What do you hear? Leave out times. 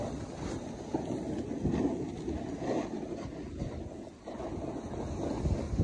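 Snowboard sliding and scraping over packed snow at speed, with wind buffeting the phone microphone.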